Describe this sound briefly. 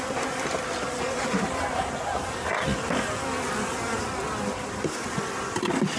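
Honey bees buzzing around an open hive in a steady hum, with scattered light knocks of wooden hive frames being handled and set in.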